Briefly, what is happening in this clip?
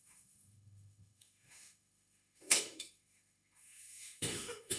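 A person coughing.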